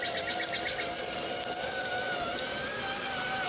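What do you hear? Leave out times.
RC4WD Trail Finder 2 scale crawler's electric motor and geared drivetrain whining as the truck crawls over rocks, the pitch wavering slightly with throttle and load.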